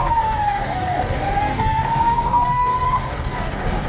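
Emergency vehicle siren wailing: one tone that slides down over the first second, climbs back over the next two seconds and then holds. Low street rumble and voices lie beneath it.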